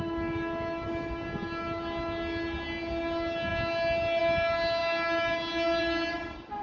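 Indian Railways train horn held in one long steady blast of about seven seconds, stopping shortly before the end, over the rumble of a train on the track.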